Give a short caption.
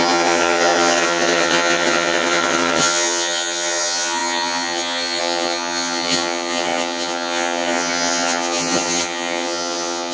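Vacuum cleaner running with a crevice nozzle on carpet, a steady motor whine, with clicks and rattles of dry pasta, bits of plastic and beads crunching up the hose.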